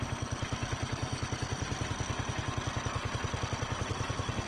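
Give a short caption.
Engine of an early Simplicity-built garden tractor running at low throttle as the tractor rolls in first gear, its two-speed hi-low pulley in high.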